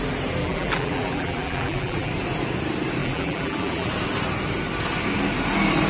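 Steady street background noise with a low traffic hum, and one sharp light click about half a second in.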